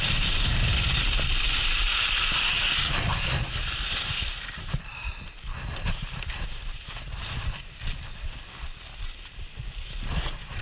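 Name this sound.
skis on snow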